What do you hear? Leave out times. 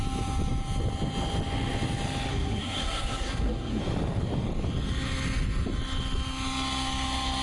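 Nitro-powered Align T-Rex 700 RC helicopter in flight: the glow engine runs at a steady high-pitched whine over the rotor blades' chop, its pitch shifting slightly now and then.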